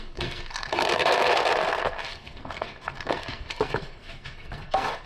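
Dry dog kibble poured into a stainless-steel bowl: a dense rattling pour lasting about a second, followed by scattered clicks and knocks.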